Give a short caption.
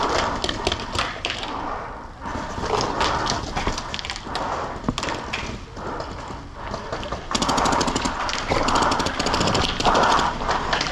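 Paintball markers firing: scattered pops throughout.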